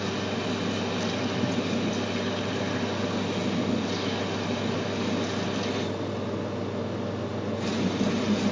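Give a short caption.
Metal lathe running with a narrow insert tool cutting a groove into the turning workpiece.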